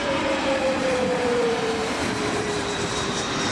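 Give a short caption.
Canadair CRJ-100LR regional jet on landing approach passing low overhead. The whine of its two rear-mounted General Electric CF34 turbofans holds steady.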